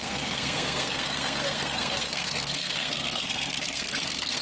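Several cruiser motorcycles passing slowly in a line, their engines running at low revs with a steady low engine note.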